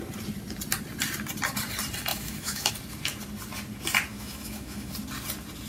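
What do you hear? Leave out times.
A small piece of origami paper being folded and creased by hand: faint, scattered crinkles and soft clicks of paper.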